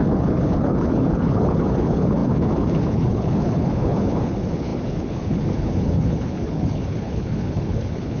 Soundscapes > Urban
14th September 2025 thunderstorm. Two thunders and rain. Recorded by SONY ICD-UX 512 stereo dictaphone.
field-recording, rain, storm, thunder, thunderstorm